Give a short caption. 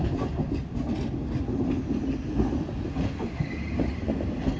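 Deutsche Bahn ICE 4 high-speed train rolling past. A steady low rumble runs under frequent irregular clacks of its wheels over rail joints and points.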